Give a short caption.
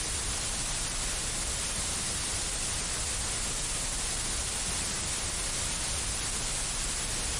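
Steady white noise: an even, unbroken hiss with no change in level or character.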